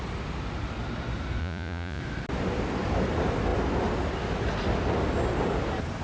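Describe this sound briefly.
City street traffic noise: a steady hum of passing cars.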